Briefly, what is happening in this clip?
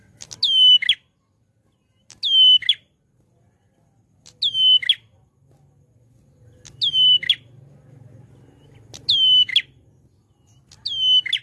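Caged prenjak klawu singing loudly.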